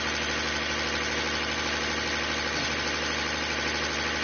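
Diesel injection pump test bench running a Weifu P7100 inline six-cylinder injection pump, a steady, fast mechanical rattle as the pump delivers fuel through its six lines into the graduated measuring tubes.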